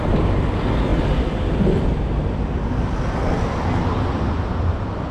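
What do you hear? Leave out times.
Road traffic passing close by: car and van engines and tyre noise over a steady low rumble.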